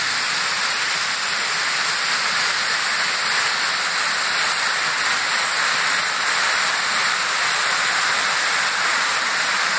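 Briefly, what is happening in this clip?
Steady rush of a rocky mountain stream pouring over boulders and small cascades.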